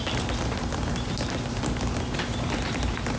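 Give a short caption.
Light rain falling: a soft, even patter with scattered sharp drips tapping close by.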